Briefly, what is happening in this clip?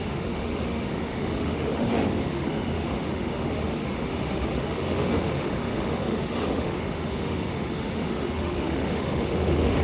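A freight train passing close.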